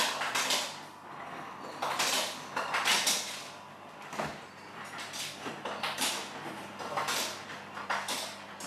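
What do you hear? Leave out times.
Items being moved about inside an open kitchen fridge, with repeated clinks and knocks of bottles and containers.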